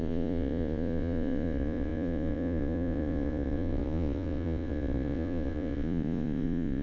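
Yamaha R1's inline-four engine running under way at a steady cruise, with wind rush on the microphone. The engine pitch creeps up gently, steps down once about six seconds in, then eases lower.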